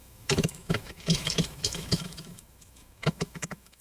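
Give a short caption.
Light clicks and taps of fingers handling cables, connectors and small parts on an open laptop's motherboard and chassis.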